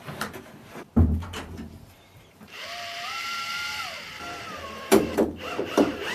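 Power drill running for about two seconds, its whine rising in pitch, holding, then falling as it slows, with clicks and knocks of handling before and after.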